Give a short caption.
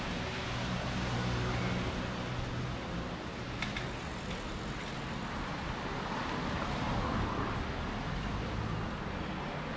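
Street traffic: a motor vehicle's engine running close by.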